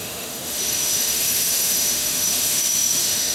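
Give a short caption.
Steady workshop hum.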